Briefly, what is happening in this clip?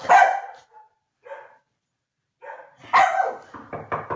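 Komondor barking.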